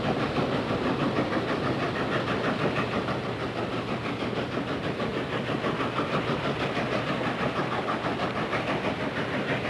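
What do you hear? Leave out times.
Steam locomotive running at speed: a steady rush of exhaust chuffs and hiss with a fast, even beat.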